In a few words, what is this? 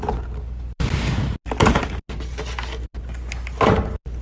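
handling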